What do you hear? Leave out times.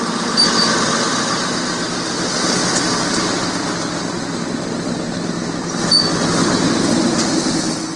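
A first-generation diesel multiple unit passing close by, its wheels clattering over the rail joints. After a short drop in sound, the unit's underfloor diesel engines run with a steady drone that grows louder as it approaches.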